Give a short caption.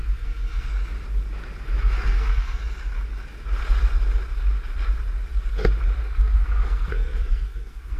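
Wind buffeting an action camera's microphone during a ski run, a heavy low rumble, mixed with the hiss and scrape of skis carving over packed, groomed snow that swells and fades with each turn.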